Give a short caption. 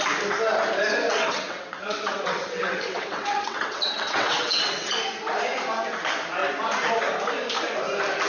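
Table tennis ball being struck by paddles and bouncing on the table in repeated rallies: sharp, quick clicks, with background voices throughout.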